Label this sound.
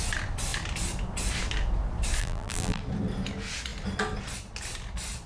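spray can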